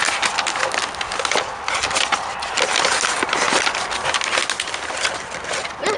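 Tissue paper and packaging crinkling and rustling in a cardboard box as it is unpacked and a dog noses through it, in a dense string of quick crackles.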